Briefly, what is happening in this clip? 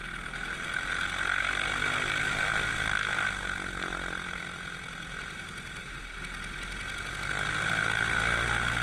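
Wing-walking biplane's piston engine and propeller running on the ground while the plane taxis on a grass strip.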